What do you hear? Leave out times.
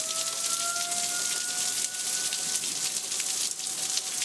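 Steady heavy rain falling on trees.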